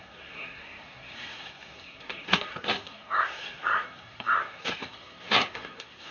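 Leafy mulberry branches tossed onto silkworm rearing beds, giving a few sharp rustling knocks. A bird calls five times, three short calls in the middle and two near the end.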